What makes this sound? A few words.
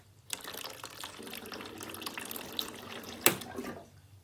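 water dispenser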